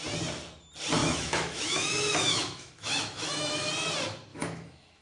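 Cordless drill-driver running in three short runs at the cat flap frame, its motor whine rising and then falling in pitch as the trigger is squeezed and eased; the longest run lasts about two seconds.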